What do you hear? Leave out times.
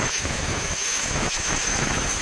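Steady, loud industrial machinery noise with a constant high-pitched whine over it, without a break.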